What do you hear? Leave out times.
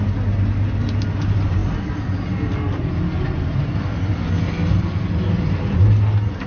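Large tractor diesel engine running steadily under heavy ploughing load, heard from inside the closed cab: a constant low drone with faint tones above it that waver in pitch.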